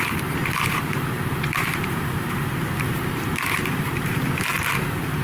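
Layers of a plastic MoYu 4x4 speedcube being turned by hand, five short clacks at uneven intervals.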